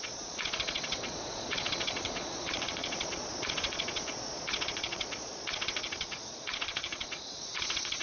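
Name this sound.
toy fish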